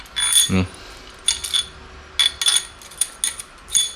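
Irregular light metallic clicks and clinks as a CNC aluminium triple clamp, its steel steering stem and the steering-head bearing on it are handled and knock together, some clicks with a brief ring.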